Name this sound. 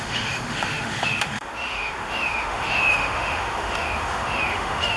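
hawk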